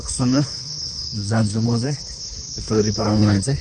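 A steady, high-pitched insect chorus runs throughout, while a man's voice comes in several short phrases that are louder than the insects.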